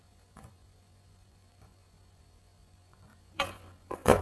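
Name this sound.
skateboard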